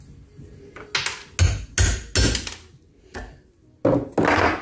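About seven sharp metal knocks in quick succession, a hammer tapping on the riveted metal plate of a Triumph TR7 wiper motor gear held in a vise, knocking out drilled rivets.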